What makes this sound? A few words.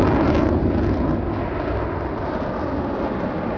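jet engine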